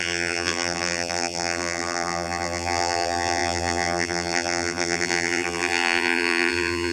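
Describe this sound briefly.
Diesel engines of Hino 500 dump trucks pulling up a dirt incline one after another: a steady heavy engine drone with a held whining tone over it that rises a little as each truck comes past.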